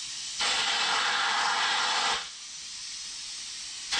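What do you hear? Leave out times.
Compressed-air blow gun blowing out the main bearing oil galleys of a bare GM 6.0 L LQ4 V8 block: four loud hissing blasts.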